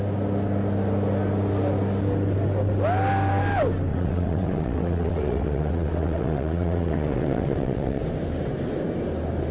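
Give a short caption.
Jump plane's engines droning steadily inside the cabin.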